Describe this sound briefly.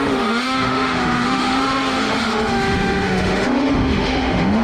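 Several carcross buggies' high-revving motorcycle engines racing as a pack, many overlapping engine notes rising and falling as they accelerate and shift through gears.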